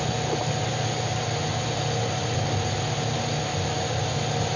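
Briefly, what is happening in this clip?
Steady electric fan motor hum with a constant high whine.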